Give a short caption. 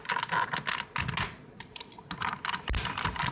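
Mechanical keyboard with clicky blue switches being typed on.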